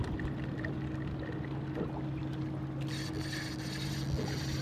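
Boat motor humming steadily. About three seconds in, a high buzzing hiss lasts about a second as line pulls off a spinning reel's drag under a hooked fish.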